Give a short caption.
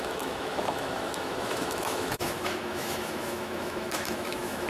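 Scattered clicks and scrapes of a small hand tool prying glued-in trim and upholstery fabric loose from an oak chair frame.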